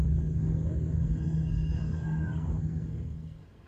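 A steady low motor hum that fades away near the end, with a few short high chirps in the middle.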